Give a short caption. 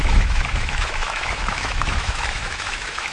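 Water gushing from a garden hose into a metal basin of sprats, rinsing the fish and splashing over the rim with a steady rush.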